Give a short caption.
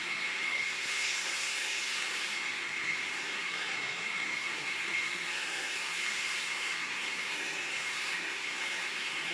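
Thomas washing vacuum cleaner running steadily with a high whine, its floor nozzle wet-cleaning a tiled floor. Its noise is very loud.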